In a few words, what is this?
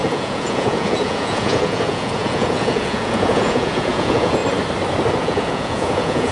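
freight train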